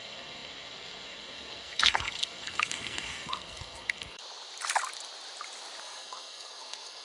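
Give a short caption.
Shallow river water running steadily, with sloshing from handling a cherry salmon in a landing net.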